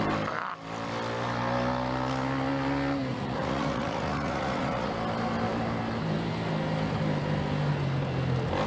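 Yamaha 150 single-cylinder motorcycle engine running under way, with wind and road noise. The engine note breaks briefly about half a second in, falls in pitch about three seconds in, then holds steady.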